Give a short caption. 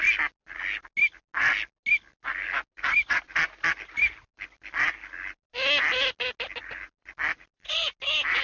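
Eurasian teal calling.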